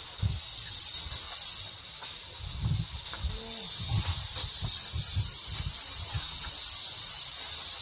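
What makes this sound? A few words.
insects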